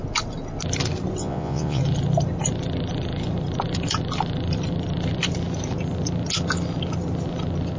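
Chewing soft gummy candy: scattered short, wet mouth clicks and smacks, about a dozen spread irregularly, over a steady low hum.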